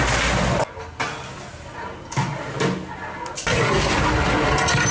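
Raw mutton tipped from a steel bowl into a large cooking pot, with metal clanks and knocks. About three and a half seconds in, a loud steady hiss starts as the meat and masala sizzle in the pot.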